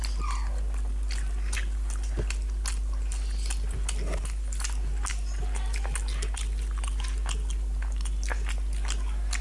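Close-up eating sounds: two people chewing and smacking their lips as they eat curry and luchi with their fingers, with many small wet clicks, over a steady low hum.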